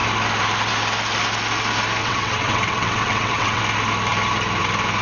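Forklift engine running steadily with a constant low hum, holding the truck's rear end up.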